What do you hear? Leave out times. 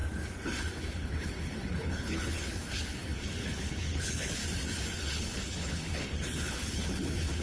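Freight train of covered hopper cars rolling steadily past: steel wheels running on the rails in a continuous, even noise.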